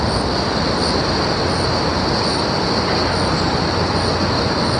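Insects calling: a steady high-pitched trill, with short chirps repeating about every three-quarters of a second above it.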